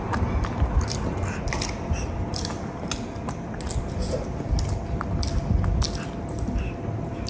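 Baby monkey eating soft steamed pumpkin off a fork. There is faint chewing, with scattered light clicks of the metal fork against the ceramic bowl.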